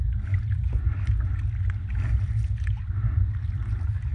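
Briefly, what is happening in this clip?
Water lapping and splashing against a wooden dugout canoe moving across open sea, under a steady low rumble of wind on the microphone. A few sharper splashes or knocks stand out here and there.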